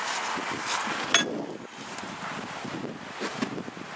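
Scraping and knocking as a bare engine block is turned over by hand on a wooden workbench, with one sharp metallic clink a little over a second in.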